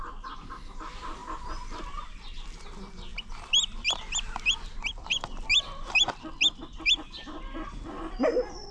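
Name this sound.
chicken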